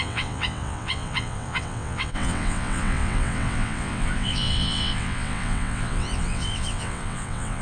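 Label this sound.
shorebird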